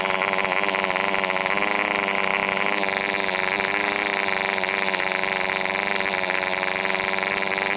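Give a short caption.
PAW 1.5cc model aero diesel engine, muffler removed, running steadily at high speed on a test stand.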